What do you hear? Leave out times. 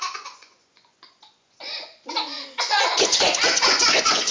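Toddler laughing in fits.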